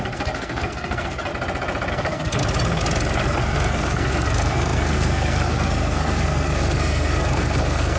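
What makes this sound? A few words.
tractor engine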